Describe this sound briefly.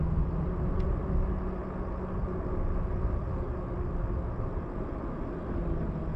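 Riding a Lyric Graffiti fat-tire e-bike: a steady rumble of wind and tyre noise with a faint electric motor whine that slowly rises and falls in pitch as the speed changes.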